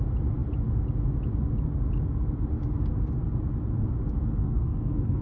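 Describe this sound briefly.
Car driving on a road.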